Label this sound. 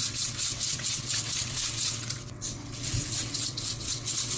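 spice shaker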